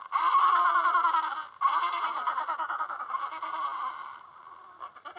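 African penguin braying: a string of wavering, donkey-like calls with short breaks, growing fainter over the last two seconds.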